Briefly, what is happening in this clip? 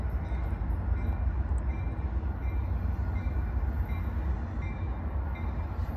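Trinity Railway Express commuter train pulling away: a steady low rumble with wheel and rail noise, easing off slightly as the train recedes.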